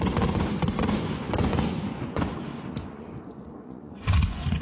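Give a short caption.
Fireworks.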